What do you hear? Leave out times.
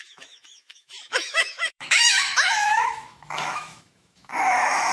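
French bulldog puppy whining and yipping.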